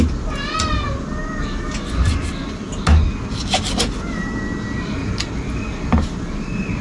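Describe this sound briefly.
Kitchen knife chopping a fish into pieces on a cutting board: scattered sharp knocks.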